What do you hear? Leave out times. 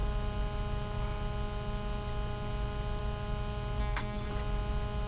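Steady electrical mains hum with a buzzy stack of overtones, broken by a few light clicks and knocks.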